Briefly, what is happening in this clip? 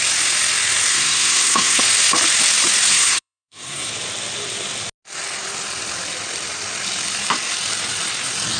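Food frying in hot oil in a pan, a steady loud sizzle, with a spatula clicking and scraping against the pan as onions and tomatoes are stirred.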